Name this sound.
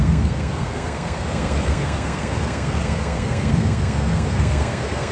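thunderstorm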